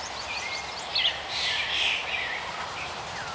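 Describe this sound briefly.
Several birds chirping and calling in short, scattered notes, with a few quick series of short falling whistles, over a steady outdoor background hiss.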